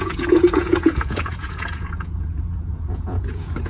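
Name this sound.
pouring water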